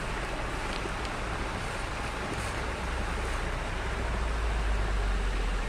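Water rushing steadily down a narrow concrete channel, its surface covered in foam. A low rumble underneath grows louder toward the end.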